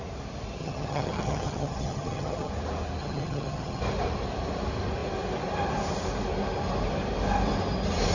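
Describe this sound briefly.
TTC T-1 subway car with GTO-VVVF AC traction motors, heard from inside the car as it pulls away from the station and picks up speed. There is a steady low rumble of wheels on rail, scattered clicks over rail joints, and some wheel squeal.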